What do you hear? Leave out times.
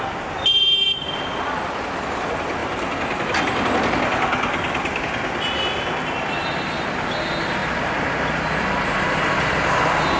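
Busy city road traffic: engines of motorbikes and cars passing steadily.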